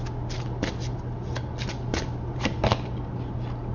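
A deck of tarot cards being shuffled by hand: a run of short, uneven card flicks and slaps, about three a second.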